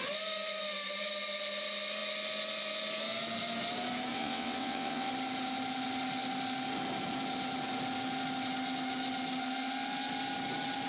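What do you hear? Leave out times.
FPV quadcopter's brushless motors and propellers, close to the onboard camera's microphone.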